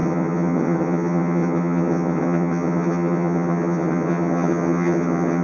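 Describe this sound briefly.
Cabin noise of an Airbus A319 taxiing: steady jet engine hum at low power, with two constant low tones over a broad rushing noise.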